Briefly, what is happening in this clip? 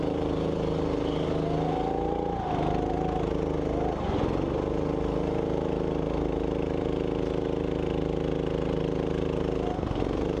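Onboard sound of a go-kart engine running hard through a race. Its pitch drops briefly and climbs back about half a dozen times as the driver lifts off for corners and accelerates out again.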